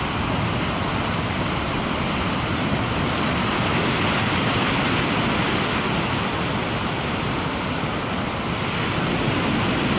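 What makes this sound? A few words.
surf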